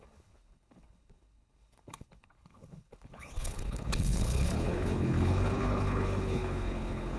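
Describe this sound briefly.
Small portable gasoline generator being pull-started.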